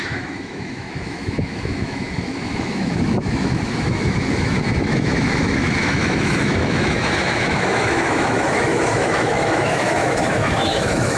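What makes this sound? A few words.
steam train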